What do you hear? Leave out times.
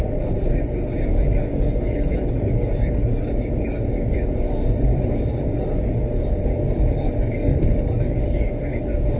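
Steady engine and tyre noise of a car driving, heard from inside its cabin.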